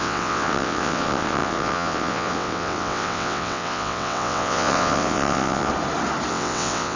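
Small waves washing in over a rocky, pebbly shore, a steady hiss of foaming water that swells a little about four and a half seconds in.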